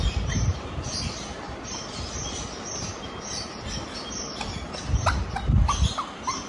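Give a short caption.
Young Alexandrine parakeets chirping and calling.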